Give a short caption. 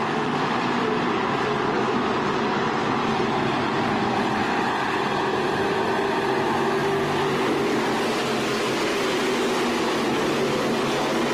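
Several V8 Thunder Stock race car engines running hard together, a loud continuous sound with the engine notes rising and falling slightly.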